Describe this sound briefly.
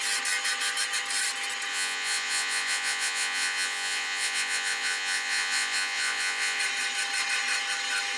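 Wood lathe spinning a karin (Chinese quince) blank while a hand-held turning chisel cuts it: a steady motor tone under the scraping of the cut.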